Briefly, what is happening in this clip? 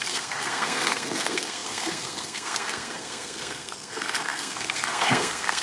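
Footsteps crunching and rustling through dry fallen leaf litter, with irregular crackles and a few louder steps.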